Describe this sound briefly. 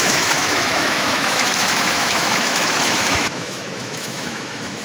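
Steady rush of tubewell water running in a concrete channel, a continuous hiss.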